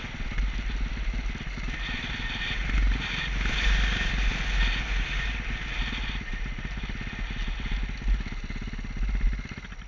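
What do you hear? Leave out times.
Enduro dirt bike engine running as the bike rides along a grassy trail.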